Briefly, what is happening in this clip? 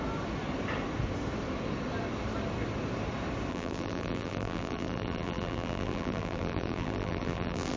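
New York City subway car running on the rails, heard from inside the car as a steady rumble.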